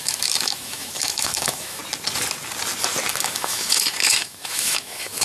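Clear plastic pencil pouch crinkling and pencils clicking against each other as they are handled, in a string of short rustles and clicks with a louder burst about four seconds in.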